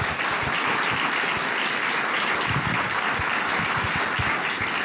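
Congregation applauding: steady clapping from many hands.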